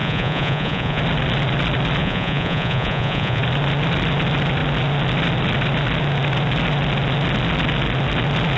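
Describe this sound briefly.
Single-engine light aircraft's engine and propeller droning steadily in flight, heard from a camera mounted outside on the wing, with a rush of airflow noise.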